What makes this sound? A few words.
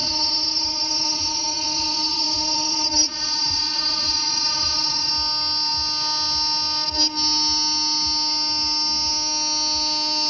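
CNC spindle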